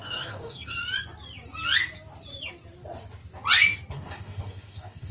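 Birds calling repeatedly in the background, a series of short calls with two louder rising calls about one and a half and three and a half seconds in, over a low steady hum.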